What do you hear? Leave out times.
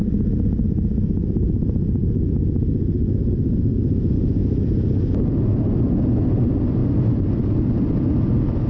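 Military helicopter turbine engines and rotors running in flight, in several clips joined by abrupt cuts.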